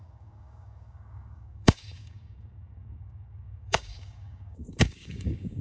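Three suppressed shots from a .22 pistol fitted with a GSL Technologies Pillbox Plus suppressor, fired dry with subsonic ammunition. Each is a very quiet, sharp crack: the first about one and a half seconds in, the second about two seconds later, the third a second after that.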